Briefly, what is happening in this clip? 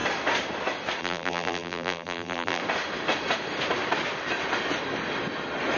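Freight train of loaded dump cars rolling past at close range, the steel wheels clicking rapidly over the rail joints.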